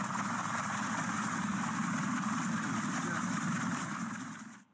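Tandem-rotor helicopter's turbine engines and rotors in low flight: a steady, high turbine whine over dense rotor noise, which drops away suddenly about four and a half seconds in.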